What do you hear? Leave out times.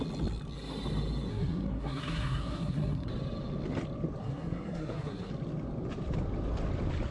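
Wind buffeting the microphone over choppy sea water around a jet ski, with a faint steady tone throughout.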